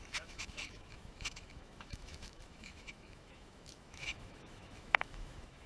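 Clothing, hands and shoes scraping and brushing against sandstone walls as people squeeze and climb through a tight slot canyon, in a run of short scratchy rustles. A single short, high ping sounds about four and a half seconds in.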